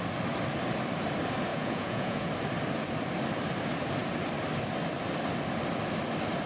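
Waterfall: white water rushing down a broad, sloping rock face, a loud, steady, even rush with no breaks.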